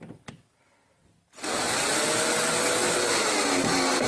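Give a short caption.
Electric drill-driver driving a screw into the wheel-arch liner.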